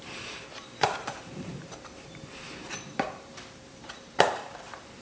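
A few sharp knocks and taps as yo-yos and their cardboard display boxes are handled and moved on a table, the loudest about four seconds in.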